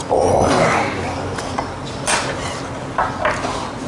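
Metal chopsticks clinking against a metal pot of budae-jjigae: one sharp clink about halfway through and two lighter ones about a second later. Just before them, near the start, comes a short noisy mouth sound from the eater.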